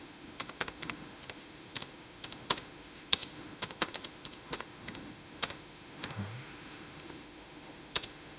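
Computer keyboard being typed on: short, irregular keystroke clicks in quick runs with brief pauses, as console commands are entered.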